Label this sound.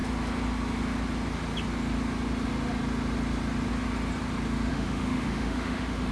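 ambient noise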